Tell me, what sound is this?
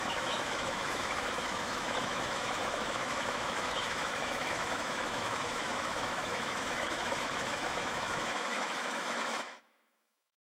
Sonidos de la Naturaleza
Sonidos de aves cantando